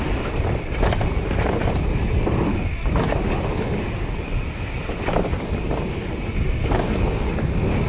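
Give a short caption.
Wind buffeting an action-camera microphone on a fast mountain-bike descent down a dirt trail, mixed with tyre noise and frequent knocks and rattles from the bike going over bumps.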